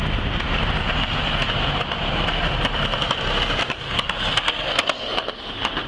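Steady outdoor street noise: a low traffic rumble with a constant hiss. In the second half a run of sharp clicks and knocks sounds close by.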